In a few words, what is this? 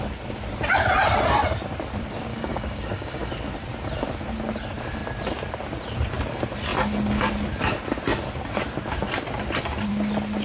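chicken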